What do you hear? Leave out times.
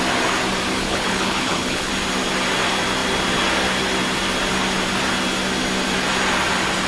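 Steady rush of air with a low, even hum under it from a running blower in the cone calorimeter setup, unchanging throughout.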